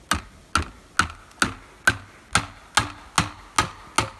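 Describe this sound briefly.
An axe's poll hammering a wedge into a split stump to pinch a chainsaw bar in place.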